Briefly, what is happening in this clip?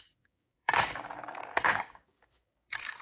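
Plastic toy fruit and vegetables being cut apart with a plastic toy knife: the velcro joining the halves rips apart in several short bursts, between plastic pieces clacking together and the knife scraping on the plastic cutting board, with brief silent gaps in between.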